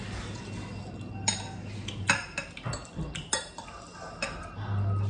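Metal forks and spoons clinking and scraping on glass plates while noodles are eaten, with about five sharp clinks in the middle. A low steady hum runs under it at the start and comes back louder near the end.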